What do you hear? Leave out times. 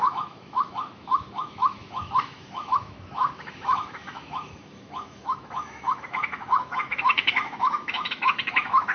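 White-breasted waterhen calling.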